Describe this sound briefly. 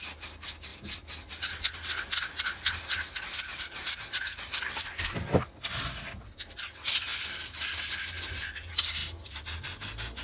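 Aerosol can of black spray paint hissing in several short bursts.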